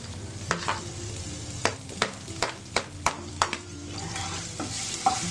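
Grated ginger and garlic sizzling in hot oil in a nonstick pan, with about seven sharp clinks of a steel spoon tapping in the first few seconds. The sizzle grows fuller near the end.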